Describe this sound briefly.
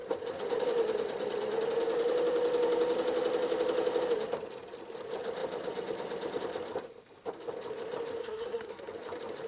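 Janome Horizon 7700 sewing machine stitching free-motion quilting. It runs fast in long stretches, its motor pitch rising and levelling off as the speed changes.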